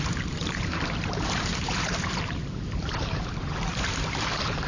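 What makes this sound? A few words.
waves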